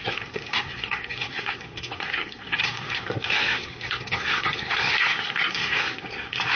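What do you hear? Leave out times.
Raw mutton pieces being mixed by hand with turmeric and mustard oil to marinate them: irregular wet squelching with soft clicks.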